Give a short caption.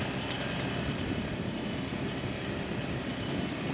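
Side-by-side UTV's engine running as it drives along a dirt road, a steady drone with road and tyre noise.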